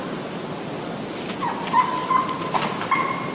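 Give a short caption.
Wild turkeys on the roost calling faintly.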